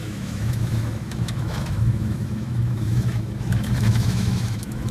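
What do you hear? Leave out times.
Jeep Grand Cherokee V8 engine running under load, its note swelling and easing as the Jeep climbs onto a car, with a few sharp knocks and cracks.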